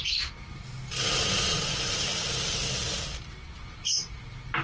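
Sugar being poured into a pot of simmering milk and vermicelli: a steady soft hiss lasting about two seconds, with a few short scrapes before and after and a couple of sharp clicks near the end.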